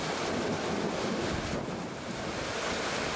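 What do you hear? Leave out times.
Heavy rain pouring down in a storm, a steady loud rush, with strong wind buffeting the microphone.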